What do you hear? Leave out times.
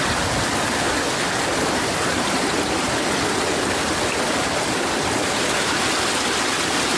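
Rushing water of a fast-flowing, muddy stream and waterfall, a steady even wash of noise.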